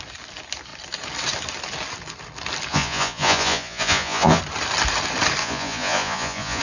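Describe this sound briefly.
Tissue paper crinkling and rustling as it is folded around a hair brush for packing, in irregular handling bursts.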